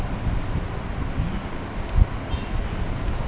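A low, uneven rumble of wind buffeting the microphone.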